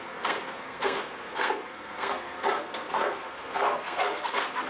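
A shovel scraping and chopping at packed snow and ice on the ground, in repeated rough strokes about two a second.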